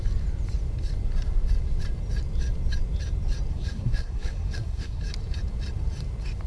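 Steady low rumble of wind on the microphone, with an even run of faint light ticks, about five a second, that die away near the end.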